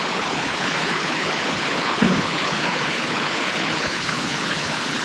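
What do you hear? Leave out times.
Steady rushing of a rocky forest stream and its small cascades.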